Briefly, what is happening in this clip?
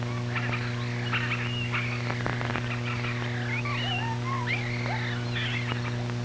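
Jungle ambience: many short chirping animal calls, frog-like, repeating throughout over a steady low electrical hum.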